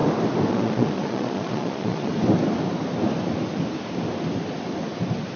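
Thunder rumbling and slowly dying away, over steady rain.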